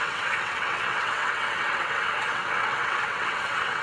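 Audience applauding steadily in a church.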